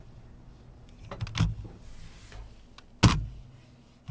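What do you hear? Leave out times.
Several sharp knocks and bumps with some rustling, as people shift and settle at a desk close to the microphone.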